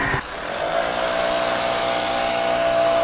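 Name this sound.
electric train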